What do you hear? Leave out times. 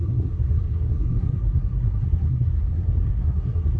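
Side-by-side UTV engine running steadily.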